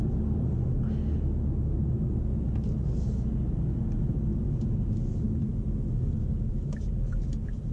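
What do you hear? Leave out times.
Cabin sound of a Kia XCeed 1.6 CRDi diesel on the move: a steady low rumble of engine and road.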